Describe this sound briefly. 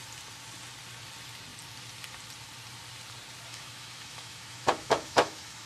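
Peas and carrots sizzling and bubbling steadily in a frying pan on a low flame.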